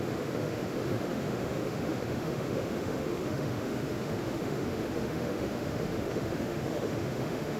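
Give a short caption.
Steady rush of a rocky mountain stream, water running over boulders and small cascades.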